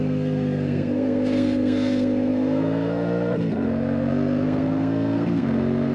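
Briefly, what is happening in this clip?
Yamaha MT-07's parallel-twin engine through an aftermarket IXIL exhaust, heard while riding: it revs up through the gears, with a short dip in pitch at each gearchange, eases off and pulls away again several times. Wind rushes over the microphone.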